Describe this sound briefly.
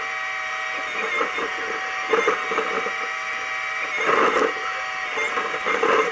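Hydraulic excavator running, heard from inside the cab: a steady whine with irregular knocks and clanks as the arm and bucket are worked.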